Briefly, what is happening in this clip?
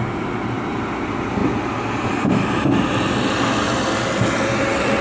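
Fireworks salute shells bursting about 7 km away, heard as dull, low booms.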